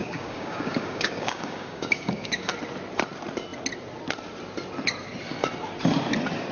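Badminton rally: sharp racket strikes on the shuttlecock about once a second, with shoe squeaks and footfalls on the court.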